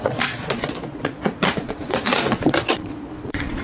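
Thin plastic water bottle being cut apart by hand, giving an irregular run of sharp crackles and clicks that stops about three seconds in.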